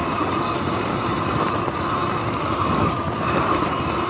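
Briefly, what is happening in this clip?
Sur-Ron X electric dirt bike riding over grass and dirt.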